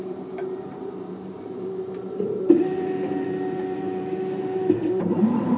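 Stepper motors of a homemade 3D printer driving the print head across the frame, a steady whine that changes pitch each time the move changes. There is a sharp click about two and a half seconds in, and the pitch shifts again near the end.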